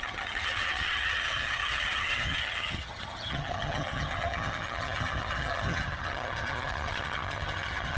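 Push reel lawn mower cutting grass, its spinning cylinder blades making a steady whir that eases about three seconds in. A few low thumps come in the middle.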